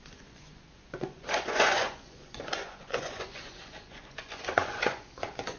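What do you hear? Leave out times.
Packaging being handled: the folded paper instruction leaflet and a clear plastic blister tray.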